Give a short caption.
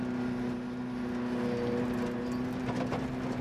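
A vehicle's engine running under load while driving over sand, heard from inside the vehicle.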